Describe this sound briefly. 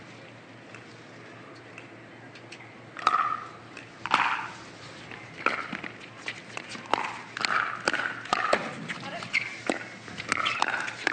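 Pickleball rally.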